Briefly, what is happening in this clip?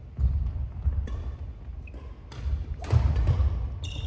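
Badminton rackets striking a shuttlecock in repeated sharp cracks through a doubles rally, echoing in a large gym. Court shoes squeak briefly on the wooden floor and footfalls thud between the shots.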